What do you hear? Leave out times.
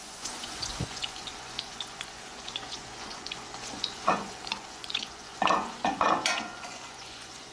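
Corn tortillas sizzling in hot oil in a skillet.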